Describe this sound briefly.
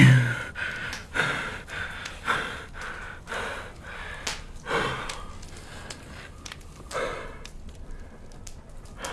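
A person coughing in repeated short fits, with gasping breaths between them.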